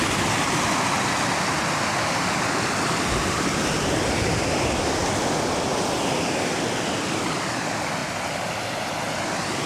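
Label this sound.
wind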